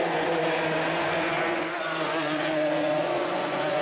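Several Suzuki Xipo two-stroke race motorcycles running hard at high revs, with one passing about two seconds in, its pitch falling.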